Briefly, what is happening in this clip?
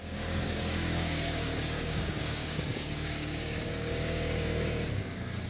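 Polaris Ranger side-by-side engine running and revving under load, its pitch rising and falling, as the tyres churn and splash through mud and wet ground.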